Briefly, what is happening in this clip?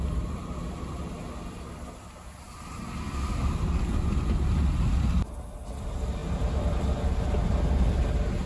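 Mercedes-Benz OH 1626 coach under way.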